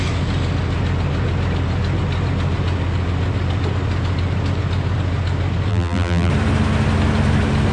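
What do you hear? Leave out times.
Frick sawmill's big circular saw, driven by a 100-horsepower power unit, ripping a basswood log into a cant.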